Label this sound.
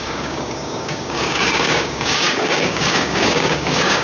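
blade cutting rubber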